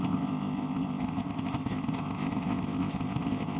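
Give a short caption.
Onboard sound generator of an electric scale RC Spitfire playing a Rolls-Royce Merlin engine sound through its speaker while the propeller turns.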